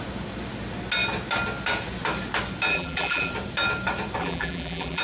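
A cooking utensil tapping and scraping against a metal skillet while chopped onions are stirred in oil: about a dozen sharp knocks from about half a second in, many with a short ringing tone from the pan, over a faint sizzle.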